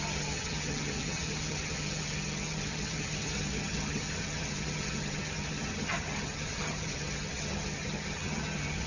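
Steady low mechanical hum with a faint hiss, and one sharp click about five and a half seconds in.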